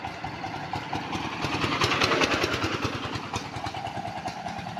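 A diesel motor van (vatvati) passing by, its engine chugging with rapid, even knocks that grow louder to a peak about two seconds in and then fade.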